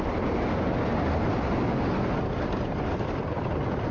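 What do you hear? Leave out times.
Roller coaster train running on its track, heard from on board: a steady, loud rumble and rattle mixed with wind rushing past the microphone.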